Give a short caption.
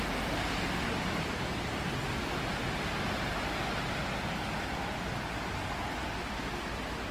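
Floodwater rushing steadily across a flooded road, with cars ploughing through the deep water and splashing.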